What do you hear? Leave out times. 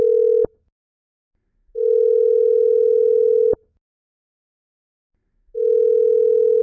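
Phone ringing tone of an outgoing call while it waits to be answered.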